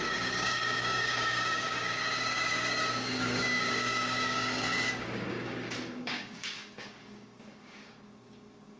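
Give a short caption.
Band saw cutting through a redwood 4x4 post: a steady motor hum under a whine from the blade in the wood.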